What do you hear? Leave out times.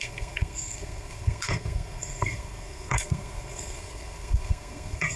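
Silicone spatula stirring thick melted chocolate in a small metal saucepan.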